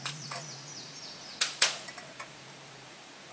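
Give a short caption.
Irregular sharp clicks and clanks of a steel crucible and shank being handled during an aluminum pour, over a steady low hum.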